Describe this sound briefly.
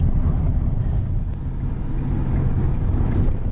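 A moving van's engine and tyre noise heard inside the cab: a steady low rumble.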